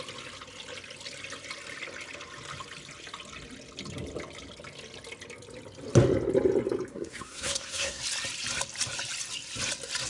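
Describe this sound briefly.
Sticky rice being washed by hand in a rice cooker's inner pot in a sink.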